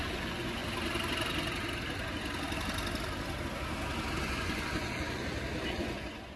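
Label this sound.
diesel locomotive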